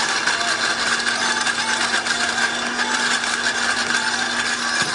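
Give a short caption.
Countertop electric blender running steadily, chopping lemon peel in a little water into a pulp.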